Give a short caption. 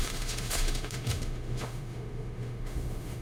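Panini Prizm basketball trading cards being handled.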